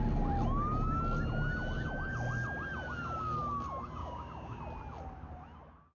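Emergency vehicle sirens: a slow wail rising and falling, with a faster yelping siren sweeping over it and a low rumble underneath. They fade steadily and cut off about five and a half seconds in.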